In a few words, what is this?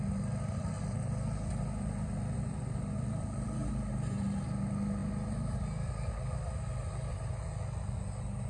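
concrete pump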